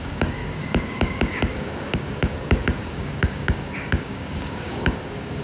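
Stylus tip tapping on a tablet screen while letters are handwritten: an irregular run of sharp, faint ticks, about three a second.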